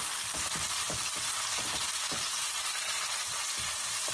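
Chopped onion, curry leaves and fresh tomato sizzling in hot oil in a ceramic-coated pan, with a steady hiss, while a wooden spatula stirs them with repeated scraping strokes against the pan. This is the sauté stage of a South Indian masala base, with the onion and tomato softening.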